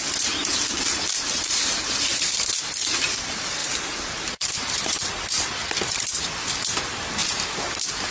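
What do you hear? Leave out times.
Rustling and crackling of dry twigs and leaves: a steady rustle.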